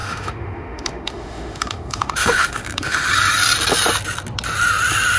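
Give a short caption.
Electric drive motor and upgraded gearbox of a remote-control model Swaraj 855 tractor, whining steadily under load as it pulls a trolley weighted with a concrete block through sand.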